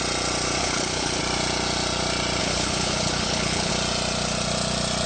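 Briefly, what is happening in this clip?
Engine of a 9HP agri cart power weeder running steadily and loudly.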